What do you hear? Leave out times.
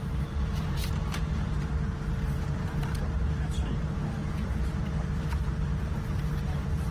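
Boeing 787 cabin noise: a steady low rumble with a constant hum. Pages of a magazine rustle softly a few times as they are turned.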